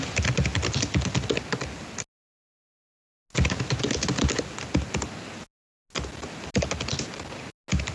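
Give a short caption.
Computer keyboard typing in short runs of key clicks, broken by stretches of dead silence where the sound cuts off abruptly.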